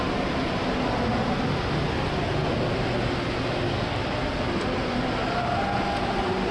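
Steady background noise of a large hotel atrium: a constant even hiss with a low rumble underneath and no distinct events.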